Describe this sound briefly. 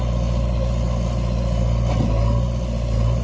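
Diesel engines of a JCB 3DX backhoe loader and a Tata tipper truck running steadily at close range.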